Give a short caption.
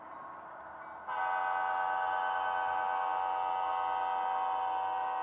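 HO scale model locomotive's DCC sound decoder sounding a multi-chime diesel horn: a brief toot, three long blasts.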